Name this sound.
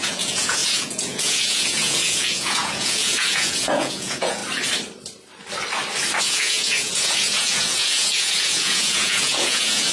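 water splashing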